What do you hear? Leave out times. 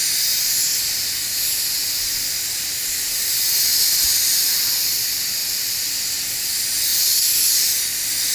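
Gravity-feed spray gun spraying paint, a steady high hiss of compressed air and atomised paint.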